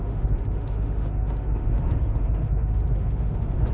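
Cabin noise of a 2002 Kia Sorento under way: a steady low engine and road rumble.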